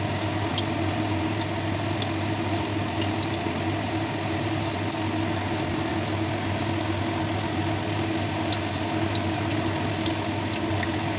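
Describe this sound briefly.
Breaded eggplant slices sizzling and crackling in hot oil in a frying pan.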